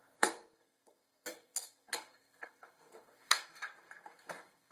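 Sharp clicks and knocks of a metal-framed folding portable solar panel being handled: its clips undone and the two halves swung open on their hinges. About eight separate clicks, the loudest about half a second in and about three and a half seconds in.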